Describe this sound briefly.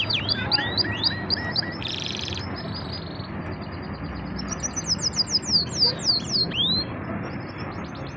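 Domestic canary singing.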